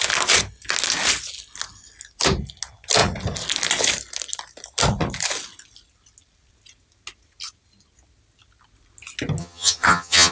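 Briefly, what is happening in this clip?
Hands kneading, folding and pressing glossy slime with clay mixed in: sticky crackling and popping clicks as air pockets burst. They come in three spells separated by short silent pauses.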